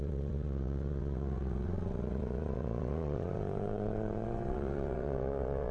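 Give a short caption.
Yamaha R1 crossplane inline-four with an aftermarket exhaust: a quick rev blip.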